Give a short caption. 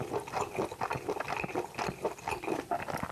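Close-miked chewing of grilled octopus skewer pieces with sauce.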